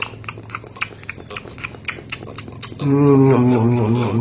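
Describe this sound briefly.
Pig-tailed macaque biting and chewing corn on the cob, a run of sharp crunching clicks.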